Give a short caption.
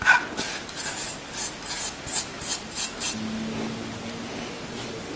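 Fingers scraping shaggy bread dough and flour out of a stainless steel bowl: a quick run of about a dozen short, scratchy scrapes.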